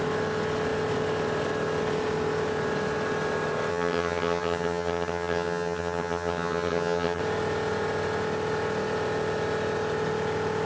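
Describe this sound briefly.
Flight Design CTLS's Rotax 912 four-cylinder engine and propeller heard from inside the cockpit on takeoff.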